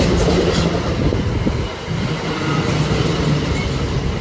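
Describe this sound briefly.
New Jersey Transit bilevel passenger train passing close by, its steel wheels giving a loud, steady rumble on the rails.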